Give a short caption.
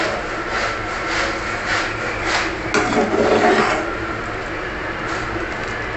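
Metal ladle stirring and scooping through simmering curry in an aluminium pot, with soft rhythmic sloshing and scraping. It gives three sharp clinks against the pot.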